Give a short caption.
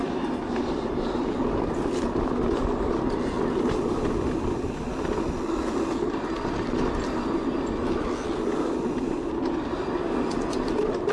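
Steady rumble of a Decathlon Stilus electric mountain bike's tyres rolling over a trail while riding, with scattered sharp clicks and knocks as it goes over bumps.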